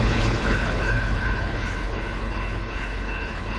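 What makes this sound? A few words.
freight train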